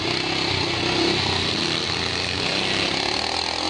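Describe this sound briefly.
BSA 441 cc single-cylinder four-stroke engine of a Metisse scrambles bike racing under full load, its revs repeatedly rising and falling.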